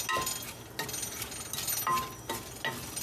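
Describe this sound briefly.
A wooden spoon knocking and scraping against a stainless steel saucepan as chopped onion is tipped in from a glass bowl and stirred in hot oil. There are a dozen or so irregular knocks.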